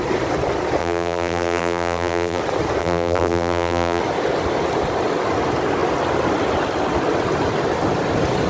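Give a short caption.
Rushing water of a fast mountain river running over rapids, a steady loud noise.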